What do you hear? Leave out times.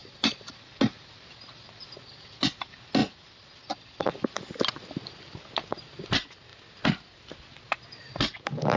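Butcher's knife chopping through a dressed chicken onto a wooden chopping block.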